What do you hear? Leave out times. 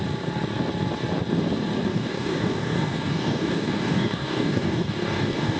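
Apollo 125cc pit bike's single-cylinder four-stroke engine running as the bike rides along.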